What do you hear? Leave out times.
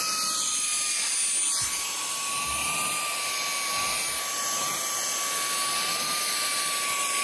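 Lydsto Duo Plus cordless handheld vacuum running with a steady high motor whine and rushing air, its pitch shifting a few times as the suction load changes.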